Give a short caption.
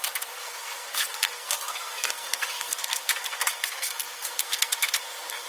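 Socket ratchet clicking in short runs of rapid clicks as the bolts of an air-intake mounting plate are loosened.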